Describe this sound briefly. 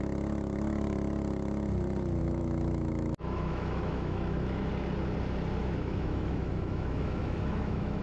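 Quad bike (ATV) engine running under way, its pitch drifting slightly up and down.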